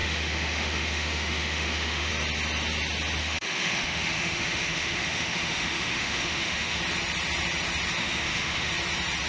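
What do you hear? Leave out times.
Large band sawmill running and sawing through a trembesi (rain tree) log: a loud, steady hiss of the blade in the wood over the machine's hum.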